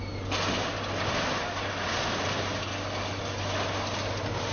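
Heavy scrapyard machinery running steadily with a low hum; about half a second in, a loud rushing noise comes in abruptly and carries on.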